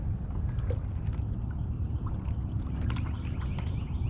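Steady low rumble around an aluminum jon boat, with a few faint water splashes and light knocks as a spotted bass is lowered over the side and let go.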